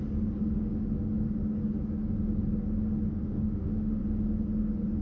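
Inside the driver's cab of an NS Sprinter Light Train (SLT) electric multiple unit: a steady low rumble with a constant hum.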